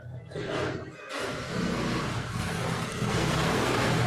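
A low rumbling noise with a hiss over it that starts about half a second in and keeps growing louder.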